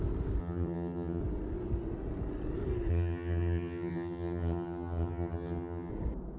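Electric drive motor and gears of an FTX Kanyon RC rock crawler whining steadily, the pitch wavering with the throttle as the truck climbs over a rock, over a continuous low rumble.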